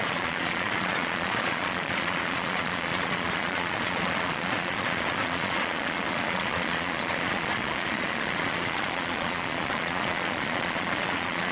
ERM fieldwork -mine water basin
water basin pumped from an oil shale mine 70+ meters below